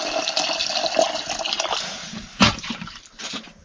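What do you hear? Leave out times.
Water pouring and splashing, probably in food being washed for cooking, with scattered sharp knocks and clicks throughout.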